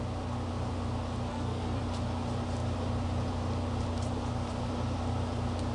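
Steady machine hum: a low drone with a steady mid-pitched tone under an even rushing noise, with a few faint light ticks.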